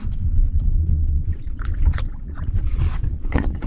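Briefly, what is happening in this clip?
Low wind rumble on the microphone aboard a plastic kayak, with scattered knocks and light clatter as a landing net is handled against the boat.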